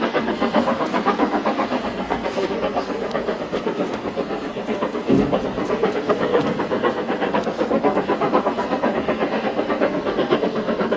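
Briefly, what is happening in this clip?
Express train hauled by the four-cylinder King-class steam locomotive 6024 King Edward I running away at speed, its steam exhaust and the carriage wheels clattering over rail joints gradually growing fainter as it recedes.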